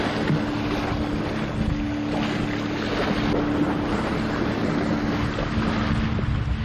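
A sailing yacht motoring under its engine, a steady low hum, with water rushing along the hull and wind buffeting the microphone.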